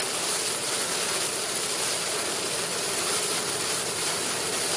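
Steady road noise inside a car's cabin on a highway in a heavy storm: an even rushing hiss.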